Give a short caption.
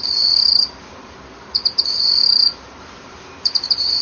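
A 먹귀뚜라미 field cricket singing at 23 °C.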